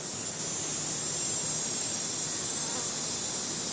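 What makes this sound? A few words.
cicada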